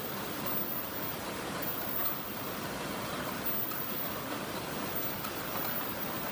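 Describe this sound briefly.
A row of paper cup forming machines running on a factory floor: a steady, dense machine din with no distinct rhythm.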